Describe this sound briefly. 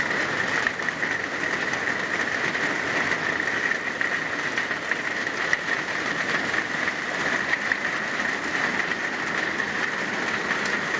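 Small hail mixed with rain pelting a tiled patio and doormat: a dense, steady clatter of countless tiny impacts over a hiss.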